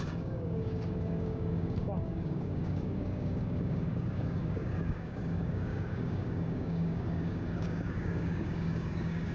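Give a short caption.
Steady mechanical hum of a dairy milking system running, with a few sharp clicks and knocks from the milking units and hoses being handled.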